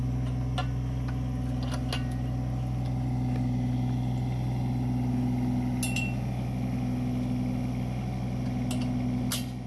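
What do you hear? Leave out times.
Kubota mini excavator's diesel engine running steadily.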